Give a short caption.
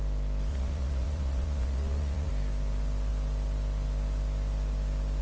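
Steady electrical mains hum with a faint hiss underneath; nothing else happens.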